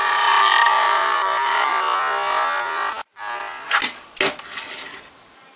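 Tech Deck fingerboard wheels rolling steadily over a wooden surface for nearly four seconds, then stopping abruptly. About a second later come two sharp clacks about half a second apart as the board strikes the wood, followed by a few lighter ticks.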